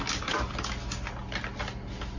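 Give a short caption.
A ring of metal measuring spoons clicking and clinking in the hand while a tablespoon is dug into a plastic pouch of baking powder.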